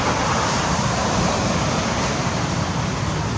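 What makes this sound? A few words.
traffic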